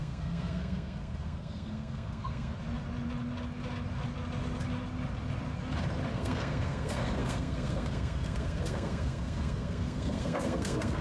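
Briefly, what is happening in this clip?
Class 08 diesel shunter's six-cylinder English Electric engine working.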